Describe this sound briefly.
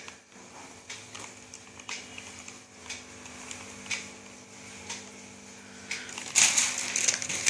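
Thin paper fighter kites being handled: faint soft rustles and ticks.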